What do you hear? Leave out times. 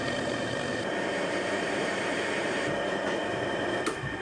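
Metal lathe running, its spindle turning a metal workpiece while a carbide-insert tool cuts it: a steady machine whir with a faint high whine.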